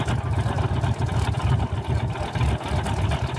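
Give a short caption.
Wright R-2600 twin-row radial engine of a Grumman TBM Avenger running steadily at low taxiing power, a loud, fast-pulsing low engine note with propeller noise.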